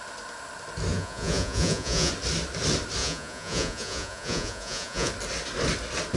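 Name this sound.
bread knife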